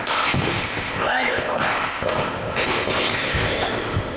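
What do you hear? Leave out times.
Ball hockey play in a large gymnasium: hockey sticks clacking against each other and the ball, and the ball knocking on the hardwood floor, net and walls in a quick, irregular run of sharp hits. Players shout and call out throughout.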